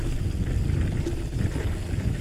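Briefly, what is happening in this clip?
Mountain bike ridden along a dry dirt singletrack: a steady rumble of tyres on the trail and wind buffeting the camera microphone, with scattered short clicks and rattles from the bike.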